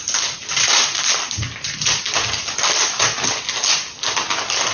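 Plastic spice packets crinkling and rustling as they are picked up and shuffled through, a quick irregular run of crackles and light taps.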